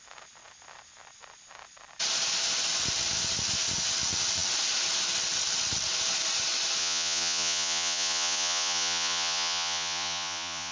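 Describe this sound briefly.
Angle grinder grinding a steel ring to clean off paint and hammer marks, a loud high-pitched hiss.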